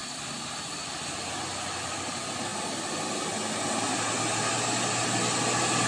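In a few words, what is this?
truck engine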